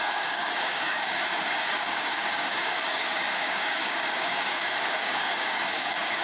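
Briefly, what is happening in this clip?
Hair dryer switched on, running steadily with a loud rush of air and a whining motor.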